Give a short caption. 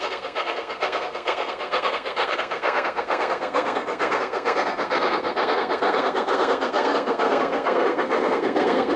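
Steam tank locomotive approaching with a train, its rapid, even exhaust beats growing steadily louder as it nears.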